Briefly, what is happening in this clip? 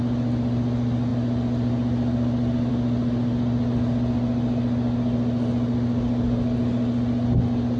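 Electric fan running steadily: a constant low hum under an even rush of air.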